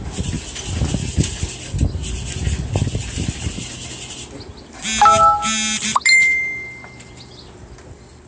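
Irregular knocks, bumps and scraping of a couch being shifted and turned over on a garage roof. About five seconds in come two short, loud pitched calls, followed by a single clear ringing tone that fades over about a second and a half.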